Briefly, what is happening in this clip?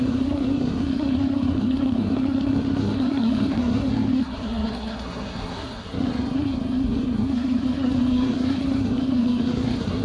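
Yamaha dual-sport motorcycle engine running at a steady pace on a muddy trail.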